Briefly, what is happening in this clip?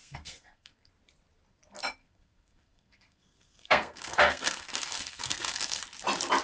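Eating sounds at a table.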